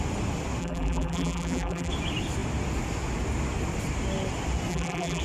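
Steady outdoor background rumble with a few short, faint bird chirps scattered through it.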